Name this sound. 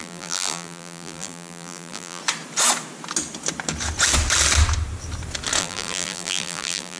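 cordless drill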